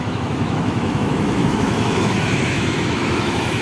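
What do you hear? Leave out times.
Steady motor-vehicle noise from riding along a busy city road: engine running with wind and tyre noise, and other motorcycles and traffic passing close by.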